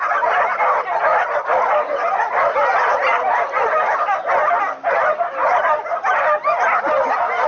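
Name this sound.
dogs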